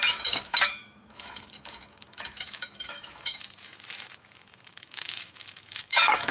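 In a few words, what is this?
chain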